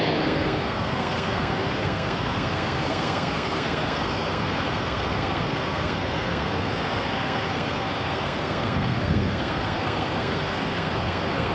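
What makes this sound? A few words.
wind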